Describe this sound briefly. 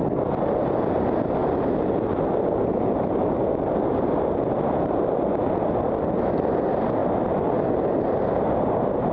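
Wind rushing over a head-mounted camera's microphone during a fast downhill ski run in powder: a loud, steady rush.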